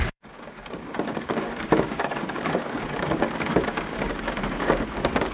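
Steady rain pattering on a camper van's roof and roof skylight, heard from inside the van: a dense patter of drops with some louder taps.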